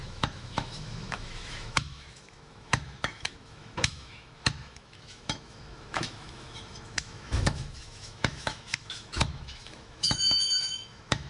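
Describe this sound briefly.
A heavy meat cleaver chopping mutton on a wooden tree-stump chopping block.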